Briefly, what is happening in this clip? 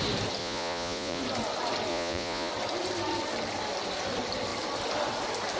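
Fountain water falling from a moss-covered rock and small jets steadily splashing and trickling into a stone pond.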